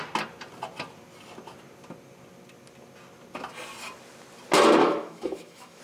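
Small clicks and rattles of a screw and knob being fitted to the pulley-cover lid of a benchtop drill press, then one sharp, loud clunk about four and a half seconds in as the cover lid is moved.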